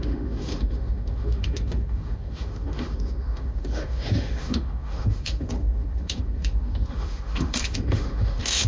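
Scattered small metallic clicks and taps of a hand tool working bolts on an engine, with a quick run of sharper clicks near the end.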